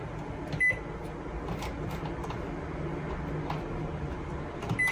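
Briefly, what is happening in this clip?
Countertop microwave oven: its door opens and shuts with plastic clunks.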